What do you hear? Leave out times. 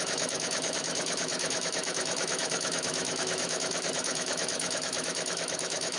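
Feiyue multi-needle commercial embroidery machine stitching, running steadily without a pause.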